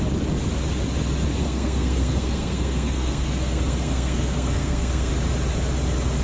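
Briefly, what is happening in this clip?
Motorbike ride.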